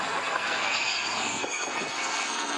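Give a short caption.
Jet engine noise.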